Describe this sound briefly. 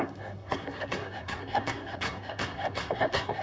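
A kitchen knife scrapes sliced onion off a wooden chopping board into a glass bowl.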